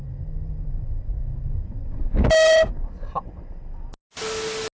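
Car horn sounding one short, very loud blast about two and a half seconds in, over the low steady rumble of an engine and traffic heard from inside a car. Near the end the sound drops out and a brief burst of hiss follows.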